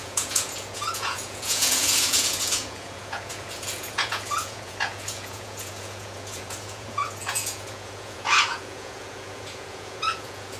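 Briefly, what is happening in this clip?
Short, high-pitched animal calls like chirps or squeaks, coming in clusters with scattered single calls between, over a steady low hum.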